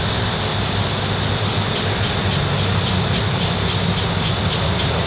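Steady outdoor background noise: a low hum under a high hiss that begins to pulse about three times a second around two seconds in.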